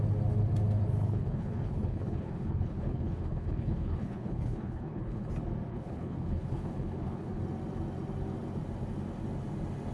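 Steady road and engine noise heard inside a car's cabin as it cruises along a highway.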